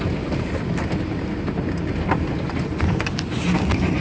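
1935 Ford's flathead V8 running as the car rolls slowly, heard from the driver's seat of the open convertible, with a few light clicks and knocks from the car about a second in and again in the second half.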